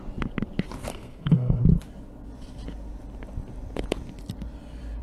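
Scattered clicks and light knocks of objects being handled on a workbench, with a louder, short low thud about one and a half seconds in.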